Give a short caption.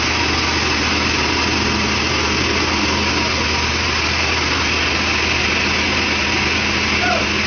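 Homemade log bandsaw sawmill running steadily: a constant low machine hum under a hiss.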